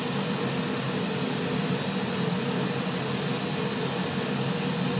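Glassblower's bench burner flame burning with a steady, even rushing noise as glass is heated in it.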